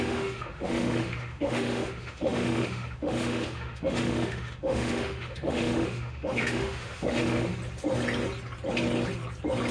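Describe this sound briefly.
Whirlpool WTW4816 top-load washer agitating a load in water on its Super Wash cycle.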